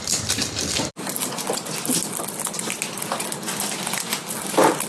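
Pokémon card booster pack's foil wrapper crinkling and tearing as it is ripped open by hand, in irregular crackles, with a louder rip near the end.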